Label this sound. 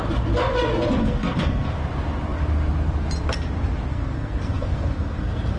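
teapots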